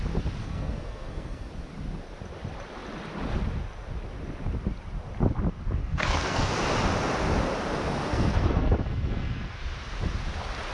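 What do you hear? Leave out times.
Small waves washing up a sandy beach, with wind buffeting the microphone.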